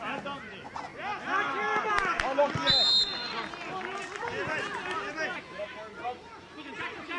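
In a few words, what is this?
shouting men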